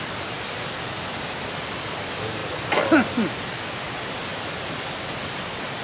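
Steady, even rushing noise in the background, with one short falling-pitched vocal sound from a person about three seconds in.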